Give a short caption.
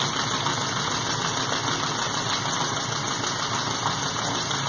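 Small single-cylinder model steam engine running at speed: a fast, even mechanical clatter.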